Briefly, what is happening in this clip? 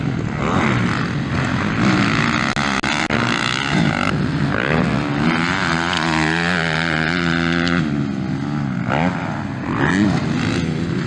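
Motocross dirt bike engines revving hard as the bikes race past one after another, the pitch rising and falling with each burst of throttle.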